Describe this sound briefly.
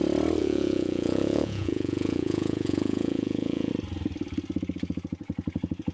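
Dirt bike engine ridden on a trail, its pitch rising and falling repeatedly as the throttle is opened and eased off.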